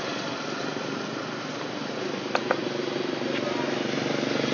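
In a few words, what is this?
engine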